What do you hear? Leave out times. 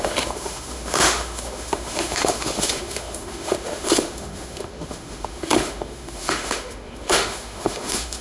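Bubble wrap and cardboard packaging crinkling and crackling as a parcel is cut and pulled open with a small knife, with irregular sharp clicks and snaps.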